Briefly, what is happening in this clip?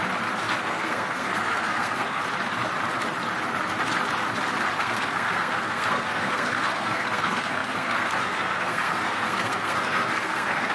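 Log debarking machine running loaded with thin logs: a steady, dense clatter of wood knocking and scraping as the rotors in the trough's floor tumble the logs and strip their bark, over a low machine hum.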